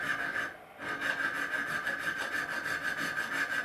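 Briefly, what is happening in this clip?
Hand file rasping back and forth through a row of drilled holes in a metal bar held in a vise, joining them into an exhaust port channel. Steady filing strokes.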